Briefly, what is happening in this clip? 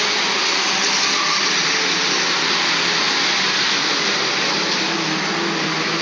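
A pack of stock cars racing around an oval, their engines running together in a continuous din, with engine notes rising and falling as cars pass.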